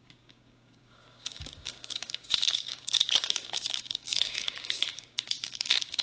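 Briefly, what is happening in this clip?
Hands crinkling and tearing at the foil-lined wrapper of a Topps baseball card pack, which is hard to open from one side.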